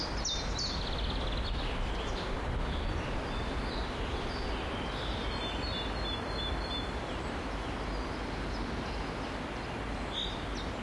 Morning forest near river and train 2
Sound of spring morning in forest. Birds are singing. A river flows nearby and a train runs in distance.